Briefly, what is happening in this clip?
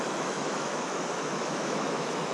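Steady rush of sea surf breaking and washing in, mixed with wind.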